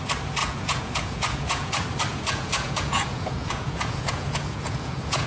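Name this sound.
knife chopping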